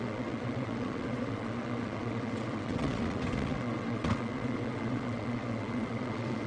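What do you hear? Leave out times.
Steady machine hum with a constant tone.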